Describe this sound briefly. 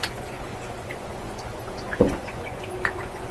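Red Rock hens calling softly.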